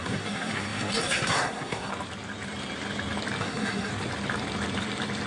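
A thick chicken and potato curry bubbling steadily in a kadai as it simmers, nearly done, with a steady low hum under it and a brief clink about a second in.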